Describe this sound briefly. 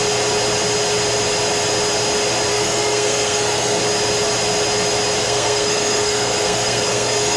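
K40 laser cutter's exhaust fan and air-assist pump running with a loud, steady whir and a constant hum tone, the laser head idle.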